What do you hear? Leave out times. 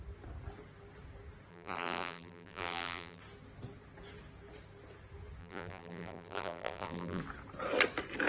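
Metal parts of a small aluminium gearbox and tools clinking and knocking on a workbench as they are handled and set down.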